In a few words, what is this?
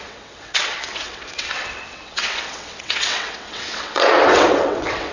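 footsteps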